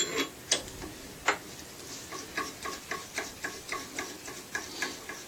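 Metal clicks of an AR-15 barrel nut being slid over the barrel and turned onto the upper receiver's threads by hand. A few sharp clicks come in the first second and a half, then light, regular ticks, about two or three a second.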